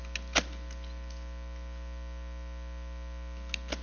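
A few faint computer keyboard keystrokes, about four in the first second and three more near the end, over a steady low electrical hum.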